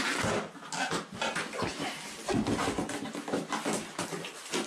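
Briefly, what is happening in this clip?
Cardboard shipping box being torn open by hand.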